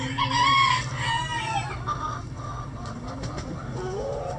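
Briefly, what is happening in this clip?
Bantam roosters crowing.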